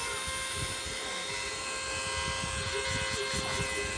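CNC router spindle with a small engraving bit milling the copper layer of a printed circuit board: a steady motor whine with several held tones over a hiss of cutting.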